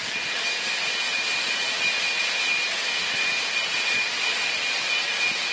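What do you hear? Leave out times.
Lionel O gauge model trains running on three-rail track: a steady whir of locomotive motors and rolling wheels.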